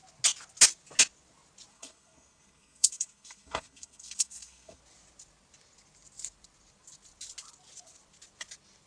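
Irregular sharp plastic clicks and snaps as a laptop battery pack's casing is prised apart and handled, the loudest in two clusters near the start and around the middle.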